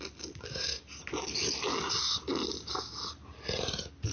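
Brick-built LEGO figures being handled and moved across a play mat: soft, irregular scraping and rustling.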